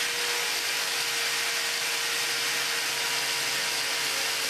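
Angle grinder with a flap disc running steadily against a car body panel, grinding paint and rust back to bare steel around the edge of a cut-out to give a clean area to weld to. A constant motor whine sits under the grinding noise.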